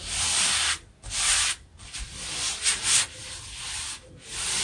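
A sticky adhesive silk-screen transfer being rubbed against a fuzzing cloth and pulled away to take off some of its tack, in about five short rubbing swishes.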